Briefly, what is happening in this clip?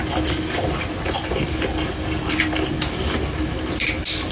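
Chopsticks and tableware on a plate: a few light clicks.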